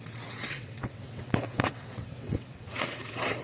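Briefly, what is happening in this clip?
Dry, withered tomato leaves and stems rustling and crackling as a hand pushes in among the plants.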